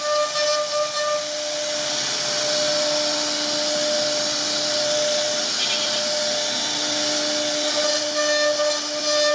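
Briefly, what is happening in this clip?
CNC router spindle with a carving bit cutting a relief pattern into a wooden board: a steady high-pitched whine over the hiss of the cut, with a lower hum that comes and goes as the bit works.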